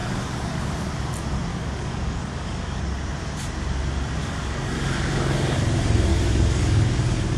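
Road traffic noise: a steady wash of passing vehicles, with a low engine rumble growing louder over the last few seconds. A brief high-pitched beep sounds right at the start.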